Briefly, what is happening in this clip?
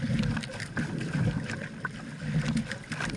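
Double scull being rowed at a steady stroke.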